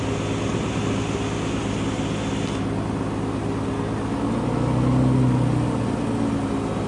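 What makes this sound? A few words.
boat engine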